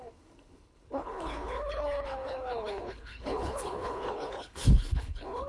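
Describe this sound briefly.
Grey kitten yowling in three long, wavering calls while it clutches a plush toy that a hand is pulling at: the warning yowl of a cat guarding its toy.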